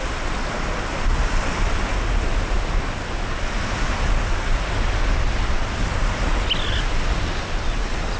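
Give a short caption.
Steady low rumble of wind on the open shore.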